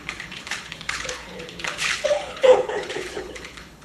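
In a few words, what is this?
laughter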